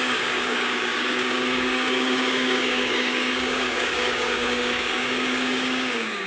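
Countertop blender running at a steady pitch, grinding dry maisena biscuits into crumbs to break up the last pieces. Near the end it is switched off and the motor winds down, its pitch falling.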